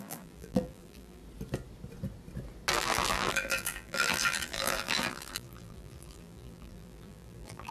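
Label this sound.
blender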